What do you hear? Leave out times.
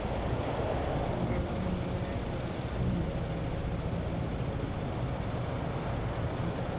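Road traffic heard while stopped in a city lane: a steady rumble of engines.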